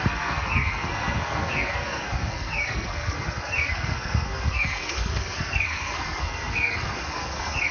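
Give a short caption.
Japanese pedestrian-crossing acoustic signal playing its 'piyo piyo' bird-call tone.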